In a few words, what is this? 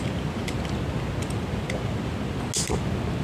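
camping stove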